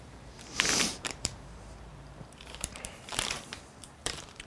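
Thin plastic bag crinkling as it is handled, in short rustling bursts about a second in and again past three seconds, with a few small clicks between.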